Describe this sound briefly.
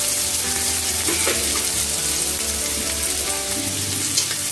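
Chopped onions sizzling as they fry in hot oil in a kadai.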